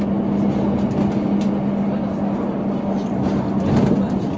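Inside a moving Scania OmniDekka double-decker bus: a steady engine and drivetrain hum under road noise, with light rattles from the body. About four seconds in there is a brief louder rush, and the steady hum drops away just after it.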